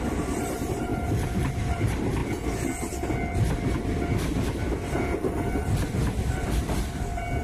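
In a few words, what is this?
level crossing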